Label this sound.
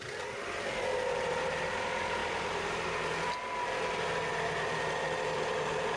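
car engine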